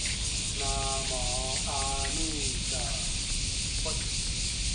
Temples nearby, Cicada sounds
Binaural recordings
Sony PCM D50+ Soundman OKM II SoundMap20120706-32)